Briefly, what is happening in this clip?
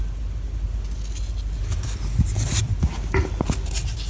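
Nail file tapping and scraping against the glass tube of a plasma lamp.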